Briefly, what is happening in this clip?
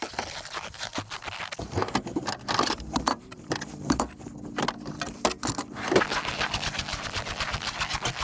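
Irregular rustling, clicking and scraping as a person walks through snow and rummages for gear in the back of a van.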